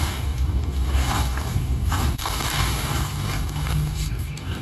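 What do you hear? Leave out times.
Garden fork tossing clipped spinach greens into a wooden compost bin.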